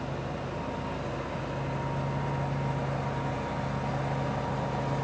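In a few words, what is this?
engine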